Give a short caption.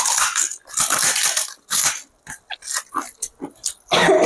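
A person coughing in short fits.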